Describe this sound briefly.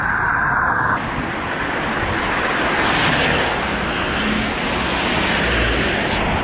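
Cars driving past on a rain-soaked street, their tyres hissing on the wet asphalt. Several passes swell up and fade over a steady wash of noise.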